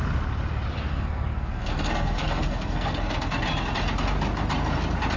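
Massey Ferguson 35 tractor engine running steadily. From about one and a half seconds in, a fast, dense clattering rattle joins it: the Massey Ferguson 711 potato harvester's spinner turning.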